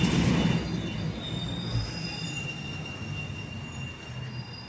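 Passing train out of sight: a low rumble with high, steady metallic wheel squeal at several pitches, loudest at the start and fading away.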